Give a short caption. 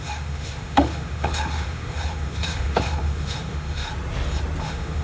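Wooden spoon stirring dry raw rice in a non-stick frying pan as it toasts: faint, irregular ticks and scrapes over a low steady hum.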